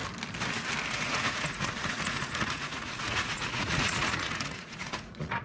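Plastic bag crinkling as crushed saltine crackers are shaken out of it into a mixing bowl: a dense, crackly rustle that fades near the end.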